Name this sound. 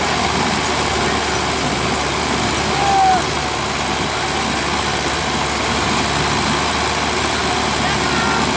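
tractor engine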